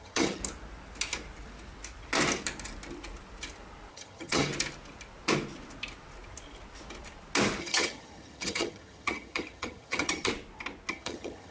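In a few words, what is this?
screwdriver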